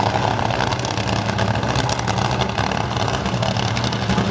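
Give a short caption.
Drag racing car's engine idling steadily with a deep, even note while the car waits to run.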